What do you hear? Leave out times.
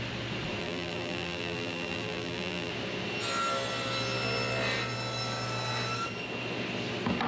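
SawStop table saw running with its steady blade whine and hum, cutting into plywood stood on edge against the fence.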